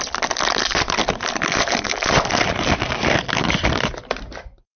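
Trading-card pack wrappers crinkling with dense, irregular crackles as packs are handled and opened by hand. The sound cuts off abruptly near the end.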